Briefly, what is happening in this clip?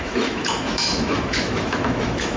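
Chopsticks and spoons clicking and tapping against bowls and a plastic container during a meal: scattered light clicks.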